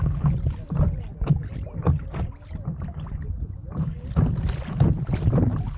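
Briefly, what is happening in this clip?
Water splashing and slapping against a stand-up paddle board as it is paddled along, in irregular short splashes.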